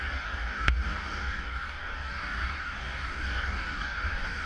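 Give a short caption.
Honda CBR motorcycle running along at road speed, heard through heavy wind buffeting on a bike-mounted GoPro, a steady rushing rumble that slowly grows louder.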